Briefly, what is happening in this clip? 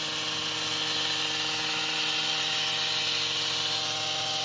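Gas-powered hedge trimmer's small two-stroke engine running steadily at high speed as the blades cut through shrub foliage, its pitch wavering slightly now and then under load.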